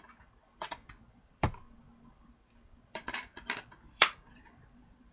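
A plastic DVD case being handled and worked open by hand: scattered clicks and crackles, with a cluster of clicks past the middle and the sharpest click about three and a half seconds in.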